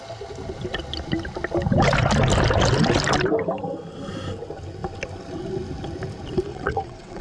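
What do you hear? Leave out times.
Scuba regulator breathing underwater.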